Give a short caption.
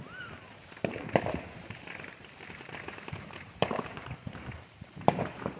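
Distant consumer fireworks and firecrackers going off around the neighbourhood: scattered sharp bangs and pops at irregular intervals.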